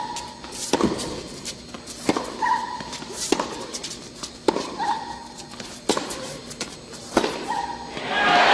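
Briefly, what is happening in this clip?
Tennis rally on an indoor hard court: repeated sharp racket-on-ball hits and footfalls, with short squeaks between them.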